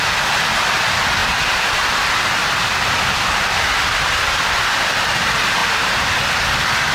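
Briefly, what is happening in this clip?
Waterfall pouring into its plunge pool: a steady, even rush of falling water with no breaks.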